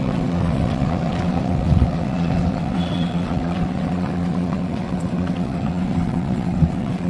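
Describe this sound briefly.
Car driving on a rough dirt road: a steady engine and road drone with wind buffeting the microphone.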